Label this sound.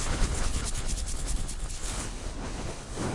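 scalp massage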